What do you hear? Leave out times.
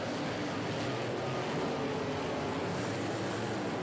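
Engines of several dirt-track modified race cars running hard under racing, a continuous loud blend that wavers in pitch as the cars circle the track.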